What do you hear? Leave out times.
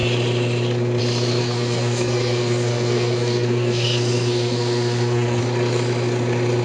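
Scattered clicks and knocks of handling while the wood lathe is stopped.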